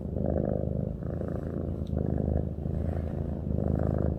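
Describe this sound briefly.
Seal point Balinese cat purring quietly and contentedly while its chin and cheek are stroked.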